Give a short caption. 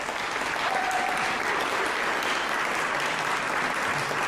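Audience applause in a concert hall that starts suddenly and holds steady.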